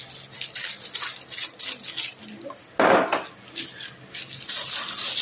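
Granulated sugar poured from a ceramic bowl onto flattened rice in a stainless steel mixing bowl, with light clinks of the bowls touching and soft rustles of a plastic glove. One louder swish about two and a half seconds in.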